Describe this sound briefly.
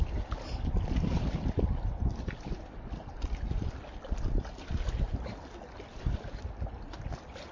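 Wind buffeting the microphone in uneven gusts, with choppy river water lapping against a concrete embankment wall.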